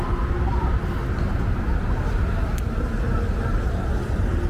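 City street traffic: cars driving along a wide avenue, a steady low rumble.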